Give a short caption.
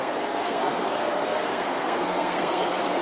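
Steady hum of distant road traffic, with short high bird chirps scattered throughout.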